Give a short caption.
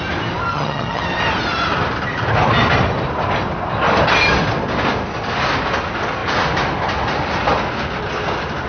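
Freight train of tank cars rolling past, with a steady rumble of wheels on rail, several sharp metallic bangs and brief wheel squeal.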